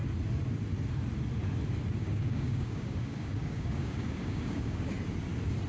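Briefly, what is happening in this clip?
Fan and Mortar Geysers erupting: water and steam jetting from their vents in a steady, low rushing rumble.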